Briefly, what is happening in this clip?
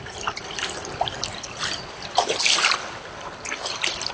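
Water splashing and trickling as a hooked redfish thrashes at the surface beside a kayak.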